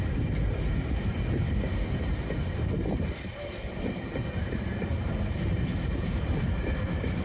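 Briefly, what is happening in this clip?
TasRail container freight train's wagons rolling past: a steady heavy rumble with frequent wheel clicks.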